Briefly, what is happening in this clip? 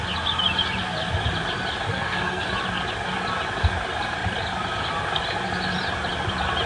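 Outdoor field ambience: a steady, high chirping chorus.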